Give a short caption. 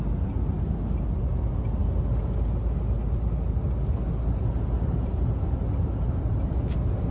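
Steady low rumble of road and wind noise inside a truck cab driving on a highway through a sandstorm.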